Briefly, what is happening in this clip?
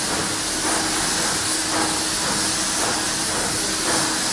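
Polyurea spray gun hissing as it atomises coating onto a truck bed liner, with a low pulsing hum underneath.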